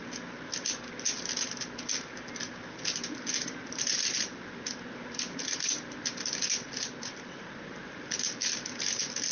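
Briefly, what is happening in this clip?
QiYi X-Man Tornado V1 speedcube being turned fast through a timed solve: rapid bursts of plastic clicking as the layers snap round.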